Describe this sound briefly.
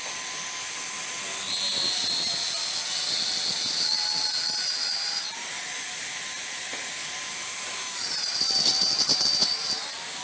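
Drill press running.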